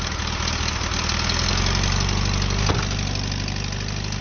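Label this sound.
van engine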